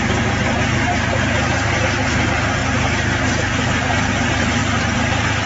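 Backhoe's diesel engine running steadily at idle, a low even hum.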